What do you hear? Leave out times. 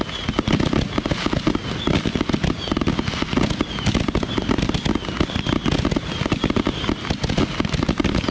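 Ground-fired fireworks going off in a dense barrage: a continuous, rapid crackling and popping of many small bangs.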